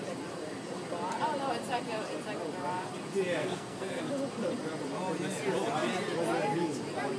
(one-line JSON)
{"title": "Mac Arthur BART Station, Oakland, CA, USA - Last BART train", "date": "2013-07-06 00:10:00", "description": "The last BART train (local subway system) of the evening, waiting for connecting trains with a car packed full of Friday night revelers.", "latitude": "37.83", "longitude": "-122.27", "altitude": "26", "timezone": "America/Los_Angeles"}